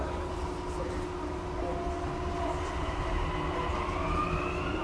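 Dubai Metro train accelerating away from a station, heard from inside the carriage: steady low rumble under the electric traction motors' whine, which rises in pitch about four seconds in as the train picks up speed.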